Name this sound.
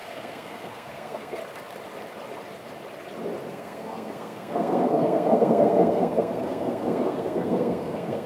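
thunder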